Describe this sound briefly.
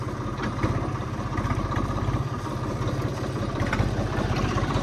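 Farm tractor's diesel engine running steadily, with occasional rattles and clicks.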